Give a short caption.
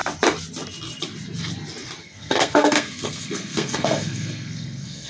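Kittens playing on a concrete floor, knocking a plastic bowl about.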